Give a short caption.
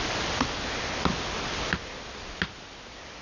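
A wooden stake being driven into dirt with a stone.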